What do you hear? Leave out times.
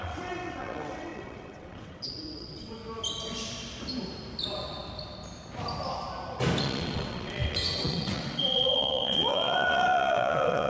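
A basketball bouncing on a hardwood gym floor, the thuds echoing in a large hall, mixed with players' shouts.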